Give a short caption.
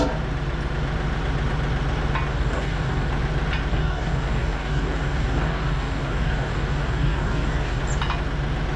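Tractor engine idling steadily, with scattered sharp metal clanks and clicks as a middle buster plow is hooked onto the three-point hitch.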